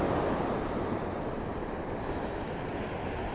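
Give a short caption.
Ocean surf breaking and washing up a sandy beach, a steady rush of waves, with wind buffeting the microphone.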